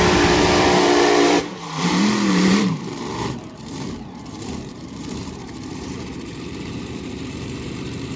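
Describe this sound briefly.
Multi-engine modified pulling tractor running at full power with several blown engines.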